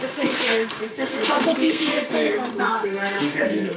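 Several people talking quietly and indistinctly in a small room, with tissue paper rustling as a gift box is unpacked.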